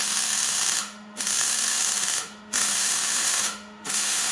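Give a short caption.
MIG welder laying tack welds on sheet-steel cab panels.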